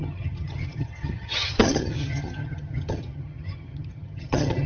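Plastic water bottle being flipped and knocking down onto a wooden tabletop, with sharp thuds about one and a half seconds in and again near the end, over a low steady rumble.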